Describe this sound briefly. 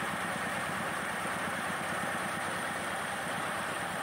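Mobile rice mill's engine and hulling machinery running steadily while milling paddy into rice.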